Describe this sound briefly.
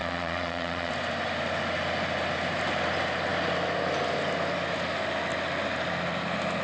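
Allis-Chalmers 200 tractor's six-cylinder diesel running steadily under load as it pulls a tandem disk.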